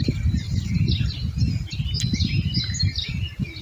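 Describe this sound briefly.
Small birds chirping and singing.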